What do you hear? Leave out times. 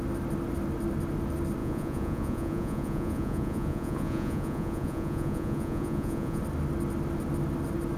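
Passenger train running, heard inside the driver's cab.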